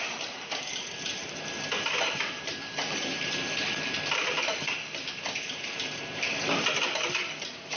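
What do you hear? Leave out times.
Capsule bottle packing line running, with the capsule counter, cap elevator and capping machine working together.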